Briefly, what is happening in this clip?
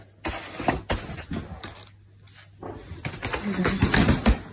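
Fabric rustling and light clicks and taps from the Kinderkraft Moov pushchair's seat unit and frame as it is handled.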